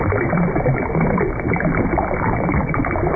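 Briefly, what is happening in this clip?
Shallow stream running over rocks: a steady wash of water with many small splashes.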